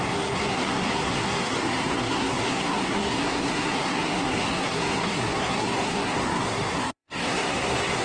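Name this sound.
waterfall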